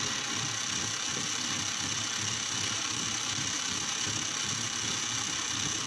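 Motorized satellite-dish actuator (linear jack) running, its small motor and reduction gears driving the rod with a steady whir and a high whine. The motor runs freely after being cleaned of the dirt that had jammed it.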